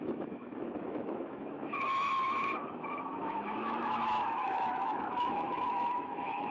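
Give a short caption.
Mercedes-Benz W123 280E's 2.8-litre straight-six revving hard while the car drifts, tyres squealing as they slide.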